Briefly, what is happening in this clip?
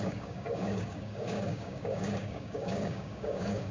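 GE Imagination 10 kg top-loading washing machine agitating a sofa-cover wash on a low water level.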